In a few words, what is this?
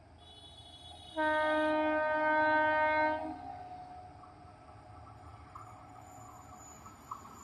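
train horn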